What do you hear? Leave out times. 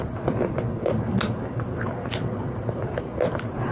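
Close-up chewing of a mouthful of slate bar.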